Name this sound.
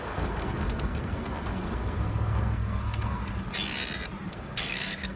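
bicycle riding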